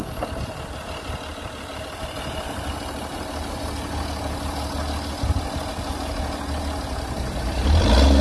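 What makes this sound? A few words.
car engine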